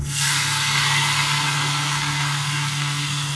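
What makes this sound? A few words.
frying oil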